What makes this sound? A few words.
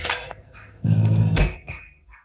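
cassette recorder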